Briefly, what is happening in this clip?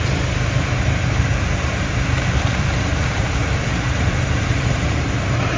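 Steady low rumble of a car's engine heard from inside the cabin.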